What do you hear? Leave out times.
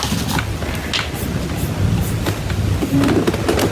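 Scattered sharp clicks and rustles of hands handling stiff fabric on a wooden basket frame, with a plastic tagging gun lifted away and set down on the table.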